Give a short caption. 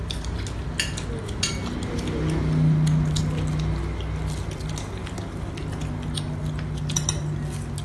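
Forks and spoons clinking against plates and bowls in many short, scattered taps over a steady low hum.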